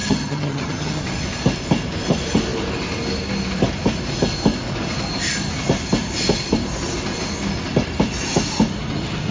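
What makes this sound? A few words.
train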